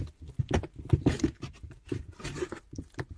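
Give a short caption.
A stick stirring thick, custard-like cement paste in a tub, mixing in black dye.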